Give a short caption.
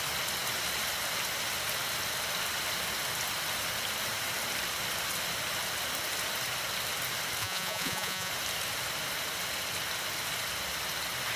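Heavy rain falling steadily on hard surfaces, a dense even hiss.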